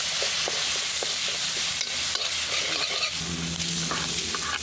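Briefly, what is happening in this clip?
Minced spice paste sizzling as it fries in a large aluminium wok, with a metal spatula scraping and clicking against the pan as it is stirred.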